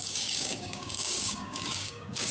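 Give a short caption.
Pen scratching across a large sheet of pattern paper in long strokes as straight lines are ruled along a tape measure, with the paper rustling and crinkling between strokes.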